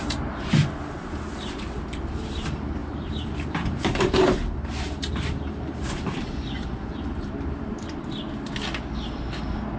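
Knocks and clacks of dishes and utensils being handled on a table while a burger is assembled: a single knock about half a second in and three quick knocks around four seconds in, over steady background noise.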